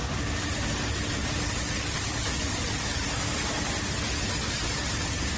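Steady background hiss and low rumble, with a faint hum that fades out about two seconds in and one light click near the end.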